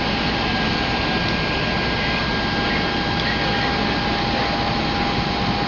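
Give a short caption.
Steady drone of fire trucks' diesel engines running at the scene, with a thin, steady high whine over it.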